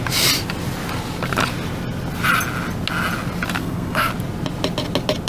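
Amino Energy powder poured from its plastic tub into a plastic shaker cup: a few soft swishes of sliding powder and plastic scraping, with a small click. Near the end a quick, regular rattling of plastic starts, about four strokes a second.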